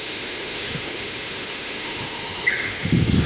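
Steady outdoor background hiss, with a brief high chirp a little before two and a half seconds in and louder low sounds starting in the last second.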